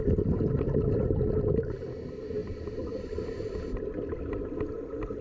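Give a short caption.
Scuba regulator breathing underwater.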